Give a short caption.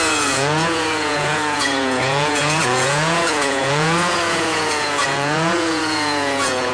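Clearing saw (brush saw with a circular blade) running at steady high speed.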